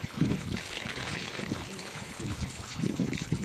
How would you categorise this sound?
Soundscapes > Nature